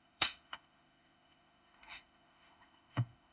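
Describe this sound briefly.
A marker pen and spiral notebook being handled.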